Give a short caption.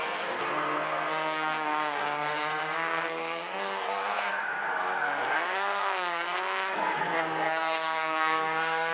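Several small touring-car hatchbacks racing through a corner, their engine notes overlapping and repeatedly rising and falling in pitch as they slow for the turn and accelerate out.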